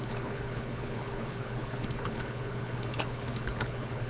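Computer keyboard keys clacking in a few scattered short clicks and pairs, as Blender shortcuts are pressed, over a steady low electrical hum.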